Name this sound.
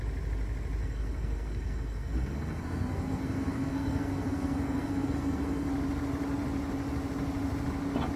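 excavator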